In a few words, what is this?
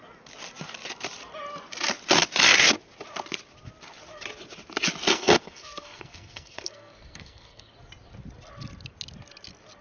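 chicken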